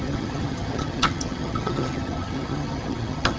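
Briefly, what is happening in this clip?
A spatula stirring and scraping thick curry in an aluminium square mess tin, giving irregular clicks and taps.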